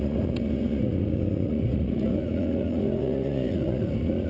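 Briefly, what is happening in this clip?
Can-Am ATV engine running under way on a dirt trail, its pitch rising and falling over and over as the throttle is worked.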